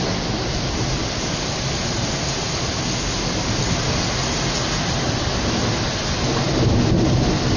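Heavy thunderstorm rain pouring down, a steady hiss that grows heavier about four to five seconds in, over a low rumble of thunder.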